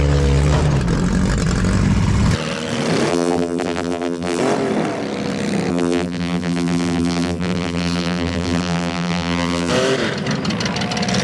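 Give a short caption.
Several demolition derby car engines revving up and down at once, their pitch rising and falling repeatedly, with occasional sharp knocks.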